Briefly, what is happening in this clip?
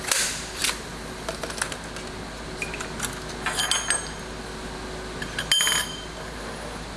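Steel grate rods clinking and ringing against each other and the metal jig as they are handled and set, a few separate metallic clicks over a steady machine hum.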